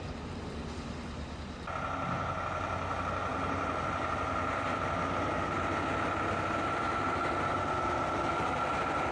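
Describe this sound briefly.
A heavy engine running steadily.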